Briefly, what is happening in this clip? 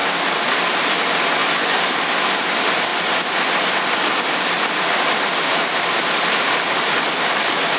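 Steady rushing wind noise over the microphone, even and unbroken, with no clear engine tone.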